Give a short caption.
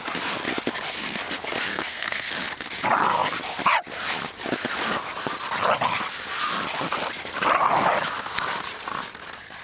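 Jack Russell terriers barking and yipping in bouts as they play.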